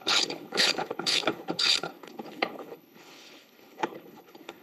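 A socket ratchet clicks in quick, even strokes, about two a second, as it backs out a screw on a mower deck belt cover. The strokes stop about two seconds in, and a few faint clicks of handling follow.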